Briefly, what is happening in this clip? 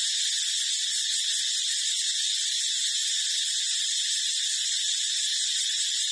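A steady, shrill high-pitched drone that does not change throughout.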